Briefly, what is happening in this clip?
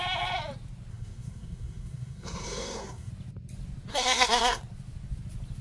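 Goats bleating over and over: about a dozen wavering calls, several in quick pairs.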